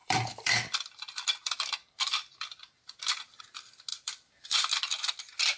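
Plastic-rimmed stainless-steel grater cones of a Moulinex vegetable grater clicking and clattering as they are handled, nested together and pulled apart. The sharpest knocks come about half a second in and again just before five seconds, with lighter clicks in between.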